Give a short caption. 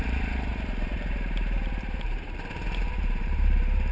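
Go-kart's small petrol engine heard from on board, its pitch rising and falling again and again as the kart speeds up and eases off through the laps, over a heavy low rumble.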